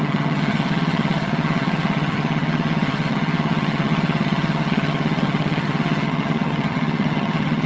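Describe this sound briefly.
Woodland Mills HM126 portable bandsaw sawmill running, its small gas engine driving the band blade through a green pine log.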